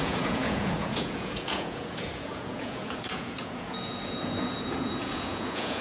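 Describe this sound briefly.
Otis Gen2 elevator's automatic sliding doors opening at a landing, the door operator running with a mechanical rumble.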